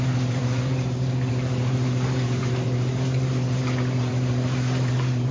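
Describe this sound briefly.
Steady low motor hum with a few overtones, unchanging throughout, with faint scattered ticks above it.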